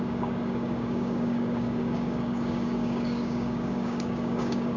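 Steady low electrical hum with faint background hiss, and a few faint clicks.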